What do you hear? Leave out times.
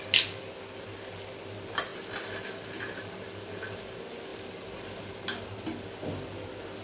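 Carrot halwa cooking in a large aluminium kadai on a gas stove, with a faint steady sizzle and hiss.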